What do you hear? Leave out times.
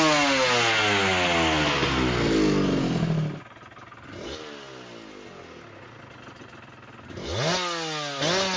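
Aprilia RS 250 two-stroke V-twin exhaust, revs falling away from a high throttle blip.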